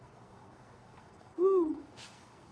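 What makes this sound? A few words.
human voice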